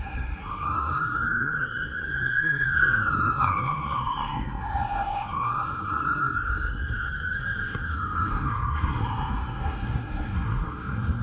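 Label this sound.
siren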